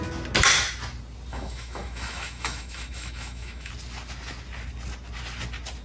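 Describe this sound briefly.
Handling noises from gloved hands working on a motorcycle.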